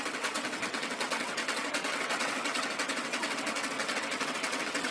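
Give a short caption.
Steam road locomotive running along a paved road, a fast, steady, even beat from its engine with road noise from its tyres.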